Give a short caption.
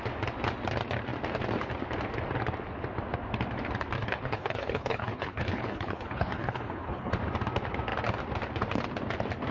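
Large fireworks display: rapid, near-continuous bangs and crackling from many shells and rockets bursting at once.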